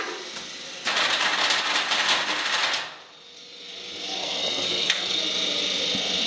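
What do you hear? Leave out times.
Electric countertop blender running, churning a brown liquid.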